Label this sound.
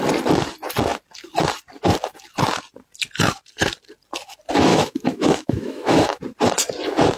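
ice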